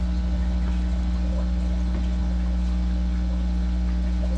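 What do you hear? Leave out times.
Aquarium equipment running: a steady low hum with bubbling, trickling water from the air stone and filter.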